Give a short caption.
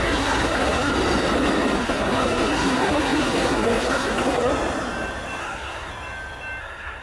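Amtrak Southwest Chief passenger train passing behind GE Genesis diesel locomotives.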